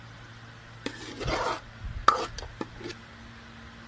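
A spoon scraping and clicking against the pan and glass dish as thick melted khoya is spooned onto sweet vermicelli: one short scrape about one and a half seconds in, then a handful of sharp clicks and knocks, the loudest just after two seconds. A steady low hum runs underneath.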